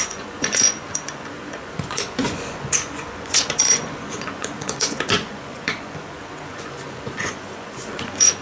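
Small plastic Lego plates and bricks clicking against each other and tapping on a wooden tabletop as they are picked up, placed and pressed together. The sharp clicks are irregular, some coming two or three in quick succession.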